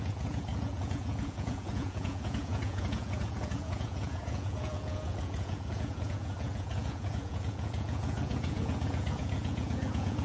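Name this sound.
motorcycle engine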